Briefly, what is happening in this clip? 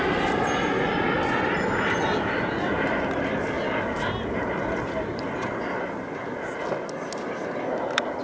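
Turbine-powered radio-control model jet flying past overhead.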